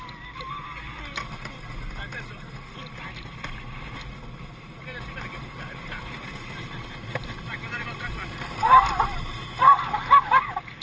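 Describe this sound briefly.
Wheels of a barrel-bodied gravity kart rolling down an asphalt road, a steady rushing noise with wind on the microphone.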